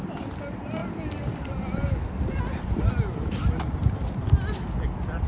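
Passers-by talking, with a steady run of footsteps on a paved path.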